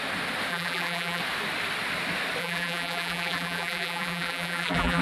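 A small waterfall pouring over boulders into a rocky pool, a steady rush of falling water. About four and a half seconds in there is a brief low thump.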